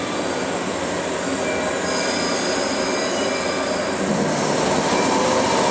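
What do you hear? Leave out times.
Electric train running slowly into the station, wheels clicking over rail joints under a rumble, with faint thin squeals from the wheels or brakes.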